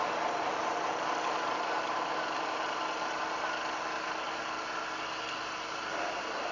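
ATV engine running steadily at low trail speed, picking up slightly in pitch near the end.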